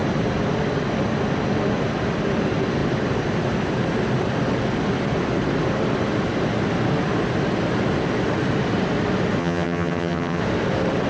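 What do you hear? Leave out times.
Steady hum and hiss of ventilation and parked-train equipment under a train shed roof, with a few faint steady whining tones and no sudden sounds.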